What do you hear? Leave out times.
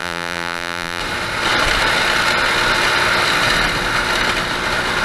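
Motor scooter engine running under way.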